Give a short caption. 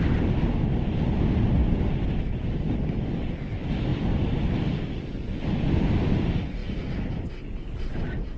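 Wind buffeting the microphone of a selfie-stick camera on a tandem paraglider as it launches and flies.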